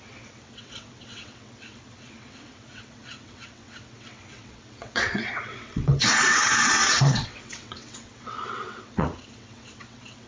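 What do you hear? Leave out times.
Double-edge safety razor scraping through stubble in short, repeated strokes.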